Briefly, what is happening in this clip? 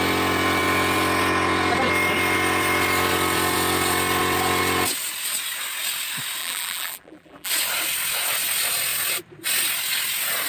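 Compressed-air spray gun hissing as it sprays wood polish, in spells broken by several brief stops.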